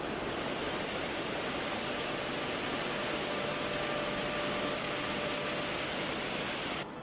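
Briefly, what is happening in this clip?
Water pouring over a lake dam's concrete spillway.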